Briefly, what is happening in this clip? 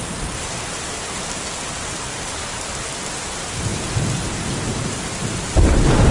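Heavy rain falling in a steady hiss, with thunder.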